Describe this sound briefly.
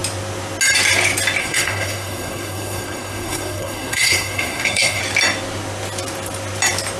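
Metal kitchen tongs clicking and clinking against ceramic plates and each other while picking up steak slices and french fries and laying them into a bread roll.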